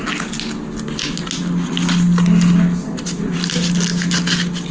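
Foil wrapper of a block of cream cheese crinkling and tearing as it is peeled open by hand, in scattered short crackles.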